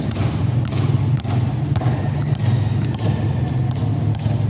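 Basketballs dribbled hard and fast on a concrete court: a quick, steady run of bouncing thuds.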